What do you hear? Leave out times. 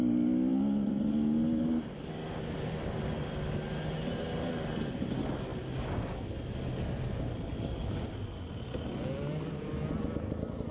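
Quad (ATV) engine running continuously under way, its revs rising and falling over rough tracks.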